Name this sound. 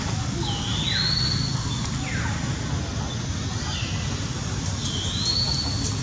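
animal call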